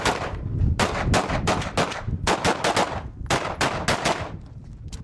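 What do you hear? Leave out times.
Handgun fired rapidly during a practical shooting stage run: quick pairs and strings of sharp shots.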